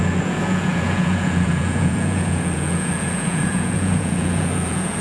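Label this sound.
diesel train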